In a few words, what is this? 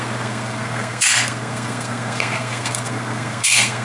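cutters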